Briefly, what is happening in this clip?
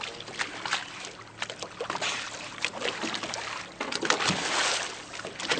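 Water splashing and sloshing at a boat's bow in irregular bursts, with sharper splashes as a young Pacific white-sided dolphin breaks the surface alongside.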